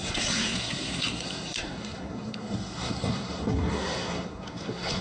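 Handling of a spinning rod and reel in a kayak: a few light clicks, one sharp and loud, and a low knock about two thirds of the way through, over a steady hiss of wind and water.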